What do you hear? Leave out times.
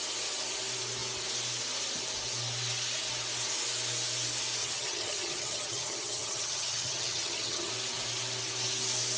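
Single-disc rotary floor buffer running steadily while buffing a parquet wood floor: a constant motor hum under a strong, even hiss from the pad working the wood.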